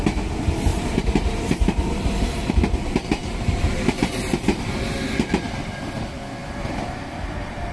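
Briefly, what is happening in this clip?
Meitetsu 2200-series and 3100-series electric train pulling away from the station: a motor whine rises in pitch as it accelerates over a quickening clatter of wheels on rail joints.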